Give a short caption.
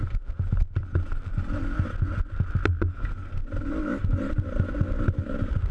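Dirt bike engine revving up and down with the throttle while riding a rough, muddy snow trail, with short knocks and rattles.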